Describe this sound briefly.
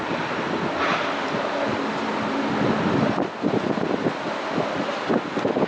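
Wind buffeting the camera microphone in irregular gusts.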